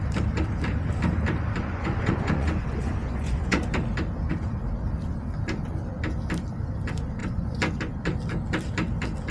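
Backyard hens pecking, making irregular sharp taps and clicks against hard coop surfaces, over a steady low rumble.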